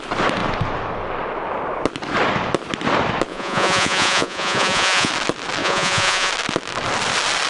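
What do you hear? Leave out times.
A 25-shot, 30 mm consumer firework cake fires its shells one after another.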